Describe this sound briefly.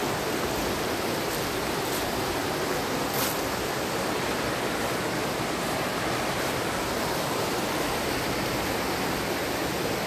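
Small mountain stream rushing and splashing over rocks, a steady even rush of water.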